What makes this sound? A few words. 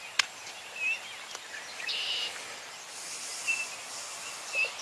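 bird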